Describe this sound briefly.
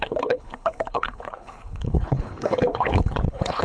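Lake water splashing and gurgling around a waterproof camera housing as it dips in and out of choppy waves, muffled and irregular, with swells of churning water and scattered sharp clicks and knocks.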